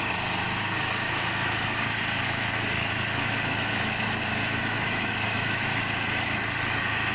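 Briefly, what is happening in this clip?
2004 Carlton SP4012 stump grinder running steadily, its engine droning while the spinning cutter wheel works at a stump.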